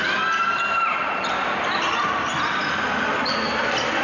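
Basketball being dribbled on a hardwood court, with sneakers squeaking on the floor over a steady murmur of voices in the hall.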